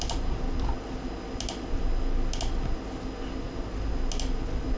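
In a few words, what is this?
computer keyboard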